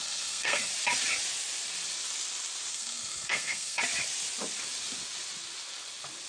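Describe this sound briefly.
Stir-frying in a large wok: a steady sizzle of food in hot oil while a metal spatula stirs and scrapes.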